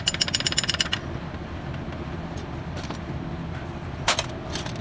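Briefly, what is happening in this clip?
Socket ratchet clicking in quick runs while the crankshaft main bearing cap bolts of a Hino truck engine are tightened, with a few sharp metal clinks between the runs. A steady low engine hum runs underneath.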